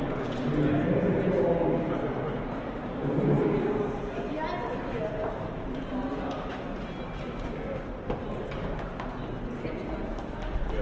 dahlwitz-hoppegarten: galopprennbahn, wetthalle - the city, the country & me: racecourse, betting hall
before and between the fifth race (bbag auktionsrennen), betting people
the city, the country & me: may 5, 2013